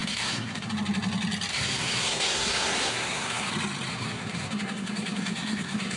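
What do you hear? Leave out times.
Ford 8BA flathead V8 (239 cubic inch) running on an engine stand through triple Stromberg 97 carburettors and stainless steel exhaust headers, idling steadily.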